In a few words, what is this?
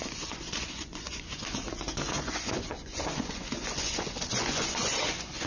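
paper mailer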